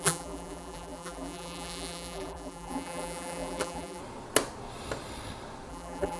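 Small metal hardware clicking as fingers turn a nut onto a mounting screw that holds a circuit board to a metal chassis. A few scattered light clicks, with a sharper one just after the start and the loudest about two-thirds of the way through.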